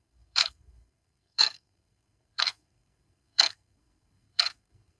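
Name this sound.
clock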